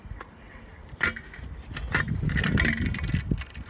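Kick scooter on tarmac: two sharp clacks of the scooter striking the ground, about a second apart, then a low rumble of its small wheels rolling for over a second.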